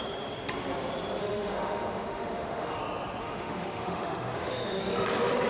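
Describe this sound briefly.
Badminton play on an indoor court: sharp racket strikes on the shuttlecock at irregular intervals, short high shoe squeaks on the court floor, and voices in a reverberant sports hall.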